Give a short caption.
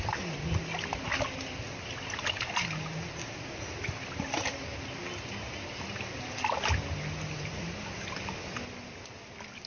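A long-handled spade driven into wet, clayey mud while digging a hole.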